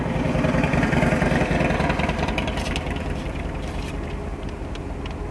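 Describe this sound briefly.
Car engine idling steadily, heard from inside the cabin.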